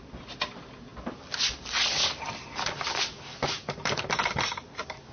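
Handling noise as the camera is carried and set in place: a scattered run of sharp clicks and light knocks, with a few brief rustles and scrapes, thickest shortly before the end.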